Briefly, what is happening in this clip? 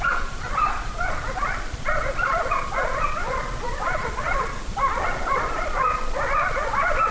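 A pack of hunting dogs barking steadily, many barks overlapping with no break.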